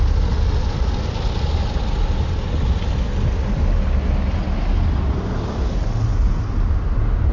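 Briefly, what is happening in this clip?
City street traffic heard from a moving bicycle: cars passing over a steady low rumble.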